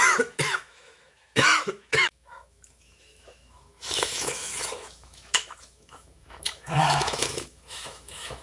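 A person with a bad cold coughing in several harsh fits, a few short coughs each, spread over several seconds: a cough from the cold.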